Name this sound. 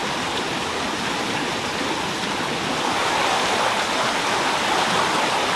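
stream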